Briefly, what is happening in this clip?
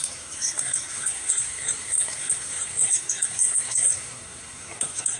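Spinning fishing reel being cranked.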